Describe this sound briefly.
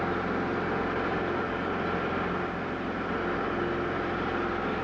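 A car engine running steadily at low speed, a continuous hum without pauses or sudden changes.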